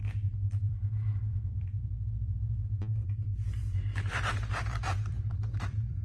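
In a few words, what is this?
handling noise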